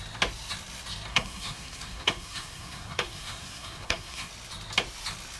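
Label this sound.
steam pump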